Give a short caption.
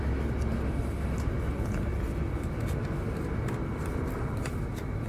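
Small clicks and taps from a precision screwdriver and hands working on a laptop's metal bottom panel, over a steady low hum with a faint whine.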